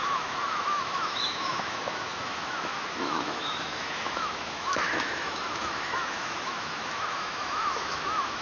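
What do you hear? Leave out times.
A flock of birds calling continuously and faintly, a dense chatter of short calls with higher chirps now and then.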